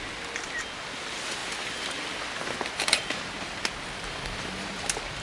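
Steady hiss of rainforest background with a cluster of sharp clicks about two and a half seconds in and two more single clicks after, like snapping twigs or camera shutters.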